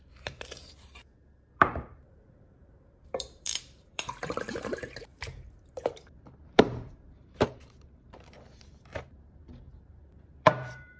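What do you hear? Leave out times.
Kitchen and tableware sounds.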